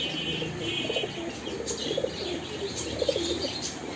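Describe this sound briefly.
Pigeons cooing over and over, each coo a short falling call.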